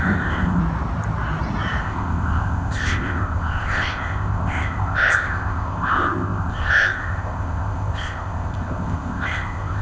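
A flock of rooks cawing, short harsh calls coming about one a second from several birds, the loudest about halfway and two-thirds through, over a low steady background rumble.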